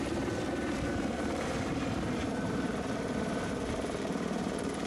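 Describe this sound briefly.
Helicopter running steadily overhead with a floodlight mast slung beneath it on a long line: the constant beat of the rotor and whine of the turbine.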